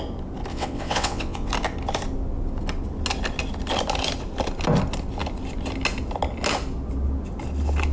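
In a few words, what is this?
tapping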